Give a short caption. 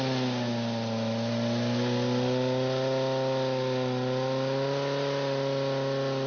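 Small off-road 4x4's engine working through deep mud, revving up and down several times.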